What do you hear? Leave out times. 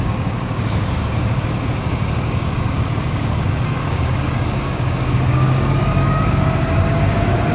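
A fire engine's diesel engine running steadily at idle.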